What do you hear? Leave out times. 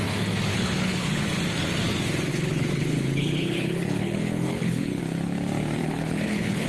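Street traffic: motor vehicle engines running and revving as they pass, their pitch rising and falling.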